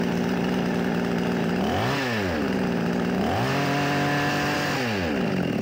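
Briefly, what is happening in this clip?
Two-stroke petrol chainsaw engine running, now with a new spark plug fitted after the old plug had failed and made it misfire.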